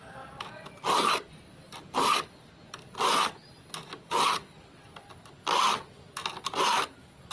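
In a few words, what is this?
file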